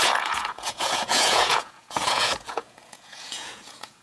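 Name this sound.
cardboard rubbing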